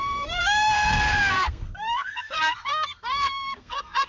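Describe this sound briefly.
Slingshot ride riders screaming in four long, high, held screams.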